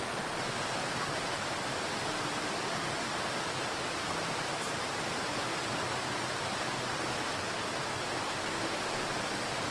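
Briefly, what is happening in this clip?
Waterfall: water cascading down rocky steps with a steady, even rush.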